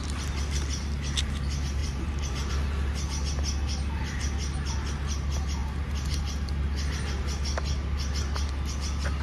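A squirrel calling with short, high chirps repeated a few times a second, over a steady low hum.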